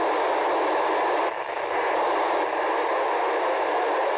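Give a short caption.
FM radio receiver tuned to the PO-101 satellite's downlink, putting out steady static hiss with no one talking on the channel.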